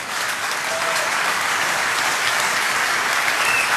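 An audience applauding, building up over about the first second and then holding steady.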